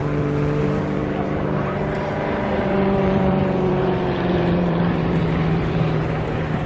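Extra 300L aerobatic plane's piston engine and three-blade propeller droning with a pitched note. The note rises sharply at the start, then holds with slow shifts in pitch as the plane flies its display manoeuvre.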